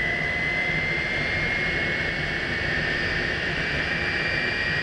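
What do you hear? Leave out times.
McDonnell Douglas MD-82's Pratt & Whitney JT8D turbofan starting up.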